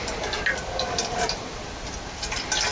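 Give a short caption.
Water pouring in a thin stream from a plastic measuring jug into a metal kettle, filling it.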